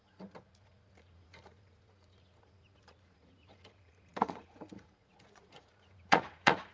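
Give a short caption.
Hammer driving nails into wood.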